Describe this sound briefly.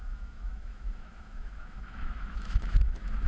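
A snowboard sliding and scraping over crusty, tracked snow, with wind buffeting the helmet camera's microphone as a constant low rumble.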